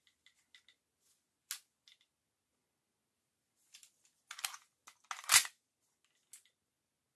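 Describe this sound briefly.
Airsoft 1911 pistol being reloaded by hand: small ticks.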